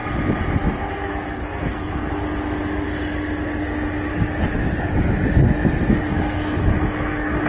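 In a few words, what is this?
wind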